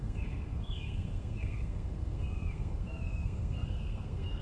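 Birds chirping in short, repeated notes, several falling in pitch, over a steady low background rumble.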